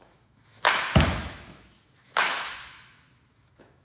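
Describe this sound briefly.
A baseball bat hitting balls over and over.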